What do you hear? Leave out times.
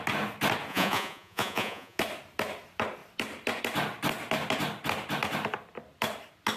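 A small wooden block knocking on a pine tabletop.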